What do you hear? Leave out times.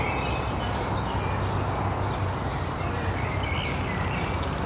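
Small songbirds chirping and singing on and off in the surrounding trees over a steady low background hum.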